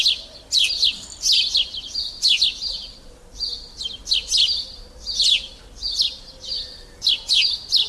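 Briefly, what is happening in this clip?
Small birds chirping.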